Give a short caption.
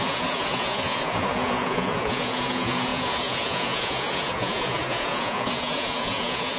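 Compressed-air paint spray gun hissing steadily during painting of a car body panel.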